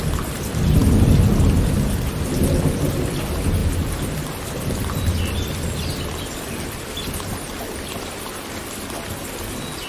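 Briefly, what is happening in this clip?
Steady rain with a roll of thunder.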